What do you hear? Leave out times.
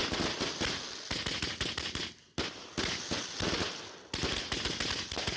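Fireworks firing in rapid volleys: a dense string of sharp bangs and crackle with hiss, broken by a few brief pauses between volleys.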